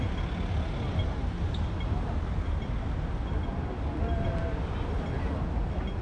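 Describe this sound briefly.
Busy city street ambience: a steady low rumble of traffic under the murmur of passing pedestrians' voices.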